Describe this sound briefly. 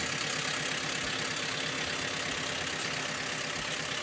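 John Deere tractor's diesel engine running steadily at low speed as the tractor pulls a water-wheel transplanter through the field, an even, unbroken engine hum.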